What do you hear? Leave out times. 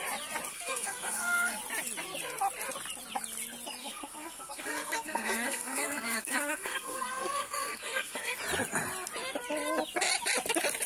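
A flock of Brahma chickens clucking without pause as they feed, with many short, sharp taps of beaks pecking at the ground.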